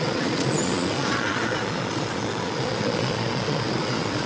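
Steady low outdoor background rumble, with a faint, brief higher sound a little over a second in.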